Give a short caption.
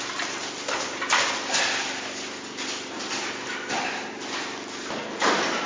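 Mountain bikes and riders' footsteps moving through a stone culvert with water on its floor.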